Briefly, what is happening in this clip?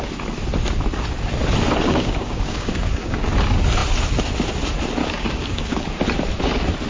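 Mountain bike descending a woodland trail at speed: wind rushing over the handlebar-mounted microphone and tyres rolling through dry leaves, with scattered knocks and rattles as the bike goes over roots and rocks.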